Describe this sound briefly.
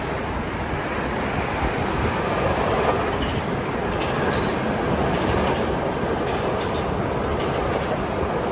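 A PATCO Speedline rapid-transit train passing close by on the bridge tracks.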